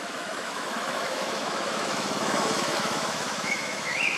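A motor vehicle's engine passing, its sound swelling to a peak midway and then easing off. Near the end a high-pitched call starts up, rising in steps.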